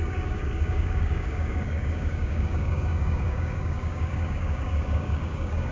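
A steady low rumble, strongest in the deep bass, unbroken and without sudden sounds.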